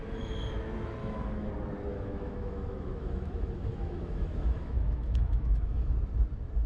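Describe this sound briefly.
Wind buffeting the microphone of a bicycle-mounted action camera while riding, with road traffic passing.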